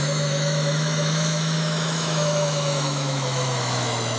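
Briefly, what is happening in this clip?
Diesel pro stock pulling tractor running flat out under load on a pull.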